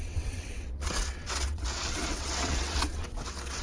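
Plastic bag crinkling and rustling as it is handled around a potted plant, a continuous rustle that gets fuller about a second in.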